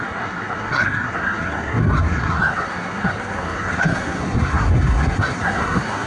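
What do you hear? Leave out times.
Flock of Canada geese honking.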